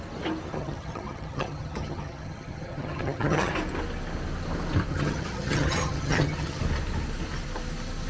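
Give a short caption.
Heavy diesel engine of an excavator at work, running steadily.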